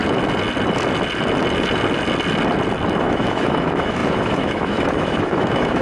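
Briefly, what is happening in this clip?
Steady rushing noise of a track bicycle riding at speed on a wooden velodrome track, picked up by a camera mounted on the bike's frame: tyres rolling on the boards and the drivetrain, with a thin steady high whine over it.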